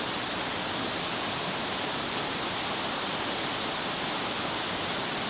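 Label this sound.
water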